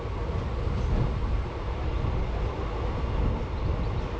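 Passenger train running along the track, heard from a coach doorway: a steady low rumble of the wheels on the rails, with rushing air over it.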